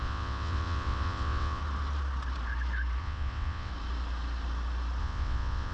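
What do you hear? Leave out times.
Racing go-kart engine running hard, heard from on board the kart. Its note rises and falls gently with the throttle through the corners over a heavy low rumble.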